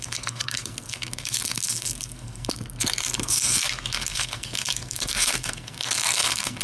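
Foil wrapper of a Pokémon trading-card booster pack crinkling and tearing as it is opened by hand: a run of irregular crackles, louder around three and a half seconds in and again near the end.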